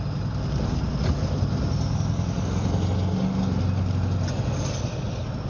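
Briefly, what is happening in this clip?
Scania 164L's V8 engine with a valved, open exhaust, heard from inside the cab while driving: a deep, steady engine note that shifts in pitch as the truck pulls and eases off. A high whistle rises and falls a few times over it.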